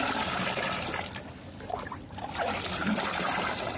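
Milky homemade phenyl poured in a stream from a plastic mug back into a large plastic tub of the same liquid, splashing and trickling into it as it is mixed by pouring. The pour eases off about two seconds in, then picks up again.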